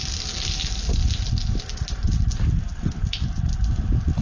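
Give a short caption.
Liquid gushing and splashing out of an opened camper water-line drain valve as the line is flushed through with pink RV antifreeze for winterizing.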